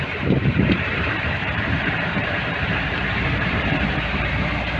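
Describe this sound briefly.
4x4 jeep running over a rough mountain dirt track, heard from inside the cab.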